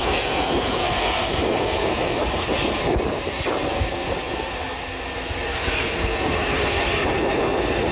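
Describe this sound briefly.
A São Paulo Metrô train running alongside the platform close by.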